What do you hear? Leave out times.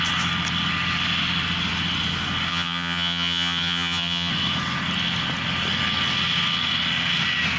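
Fendt 936 Vario tractor's six-cylinder diesel engine running steadily under load while towing a loaded slurry tanker.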